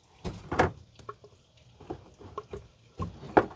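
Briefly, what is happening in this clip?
Irregular hollow plastic knocks, clicks and rattles from handling a large plastic funnel in the engine's oil filler neck and a plastic motor-oil jug.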